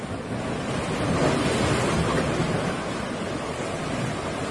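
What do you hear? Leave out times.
Ocean waves crashing.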